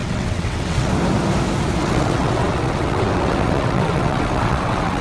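Istobal M12+ rollover car wash at work: rotating brushes scrubbing a car under water spray, a steady swishing rush that gets a little louder about a second in.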